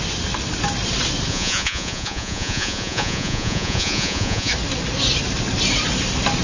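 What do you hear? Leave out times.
A meat patty, a hot dog and a fried egg sizzling in oil on a flat-top griddle, a steady frying hiss.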